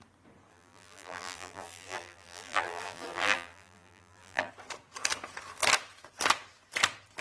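Glossy magazine pages rustling and crackling as they are turned and handled, with several sharp paper snaps in the second half.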